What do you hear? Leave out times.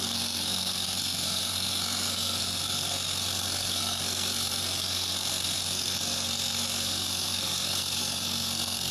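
Eicher 557 4WD tractor's diesel engine running steadily as it pulls a working rotavator through deep, flooded paddy mud.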